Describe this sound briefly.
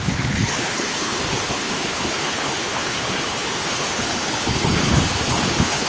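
Steady rushing water from a waterfall and a rocky mountain stream.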